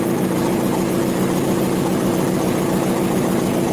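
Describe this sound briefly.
Alcohol-fired four-cylinder vacuum (flame-licker) model engine with camshaft-driven valves running at a steady speed, a fast, even ticking over a steady hum.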